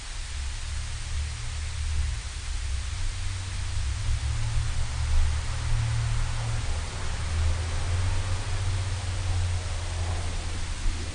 Ave. (Pioneer Building), Seattle, WA, USA - Between Stories (Underground Tour 5)
Amidst old elevator parts, within the lower level of the Pioneer Building. Footsteps, eventually skateboard, heard from ceiling/sidewalk above. "Bill Speidel's Underground Tour" with tour guide Patti A. Stereo mic (Audio-Technica, AT-822), recorded via Sony MD (MZ-NF810).
12 November 2014, 11:52